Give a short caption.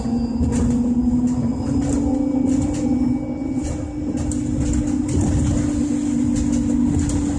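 Trolleybus ride heard from inside.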